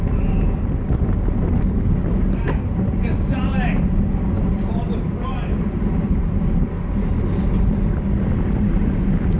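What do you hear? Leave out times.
Wind rushing over a bike-mounted camera microphone at racing speed of about 42 km/h, with tyre and road noise from the bicycle in a criterium group.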